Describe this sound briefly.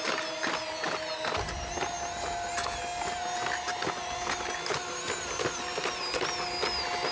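Boston Dynamics' original Spot quadruped robot walking: a steady high whine from its hydraulic drive.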